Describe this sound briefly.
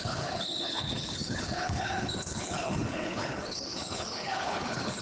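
Indoor basketball game in an echoing gym: sneakers squeaking on the hardwood court, the ball bouncing, and players and spectators shouting.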